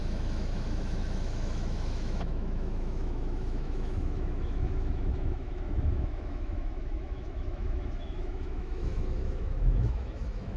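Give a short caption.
Steady low rumble of a Mercedes-Benz E250 CGI's 2.0-litre turbo engine idling with the car at a standstill, heard inside the cabin.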